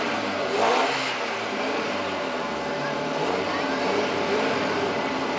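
Small hatchback race car's engine revving at the start line, the pitch rising and falling as the throttle is worked, with a sharp loud blip about a second in.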